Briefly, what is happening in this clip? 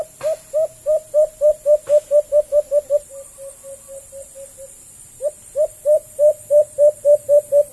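Alimokon dove cooing.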